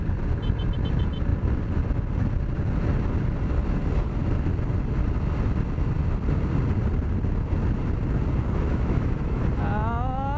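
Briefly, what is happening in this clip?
Heavy wind rush over the microphone and the steady drone of a 2020 Yamaha NMAX scooter's engine held at full throttle near its top speed on the stock CVT, the speed creeping up slowly.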